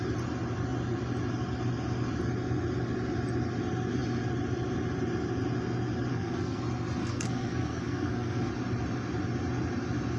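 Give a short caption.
A steady low hum and rumble, unchanging throughout.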